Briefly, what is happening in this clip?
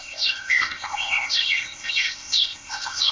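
Small birds chirping: short high chirps repeat throughout.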